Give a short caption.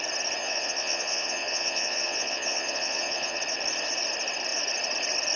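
Steady chorus of night insects over a constant hiss, unchanging throughout, with no hippo calls.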